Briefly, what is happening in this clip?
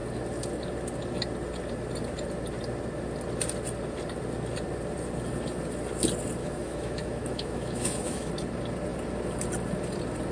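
A steady low hum from a parked car's running engine, heard inside the cabin.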